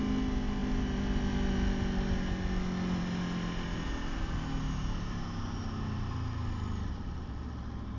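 Aprilia Tuono motorcycle engine running on the road, its note falling gradually through the second half as the bike slows down, over steady wind and road noise.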